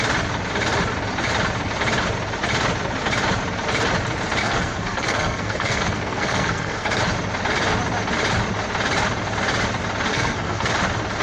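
A vehicle engine running steadily, with an even pulsing of about three beats a second.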